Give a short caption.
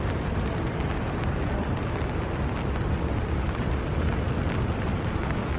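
Steady outdoor noise: a low rumble with a hiss above it, unbroken and without distinct events.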